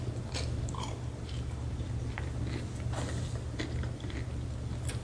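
A person biting into and chewing a pizza roll, with faint, scattered chewing clicks over a steady low hum.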